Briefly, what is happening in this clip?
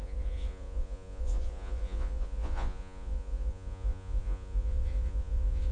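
Steady low electrical hum with a faint constant tone above it, broken by a few scattered light clicks.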